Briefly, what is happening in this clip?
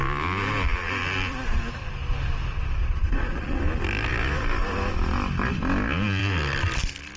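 Yamaha YZ250 two-stroke motocross engine at race pace, its pitch rising and falling again and again as the throttle is opened and shut and gears are changed, with wind rushing over the helmet camera.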